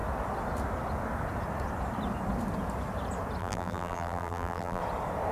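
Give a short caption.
Steady distant rush of a Boeing 757's jet engines on final approach, mixed with wind buffeting the microphone.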